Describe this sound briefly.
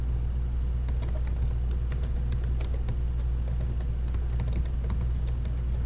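Computer keyboard being typed on, keystrokes coming in irregular runs of quick clicks, over a steady low hum.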